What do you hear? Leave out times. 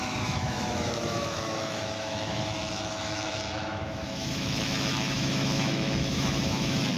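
Four-engine giant-scale radio-controlled Avro Lancaster model making a low pass.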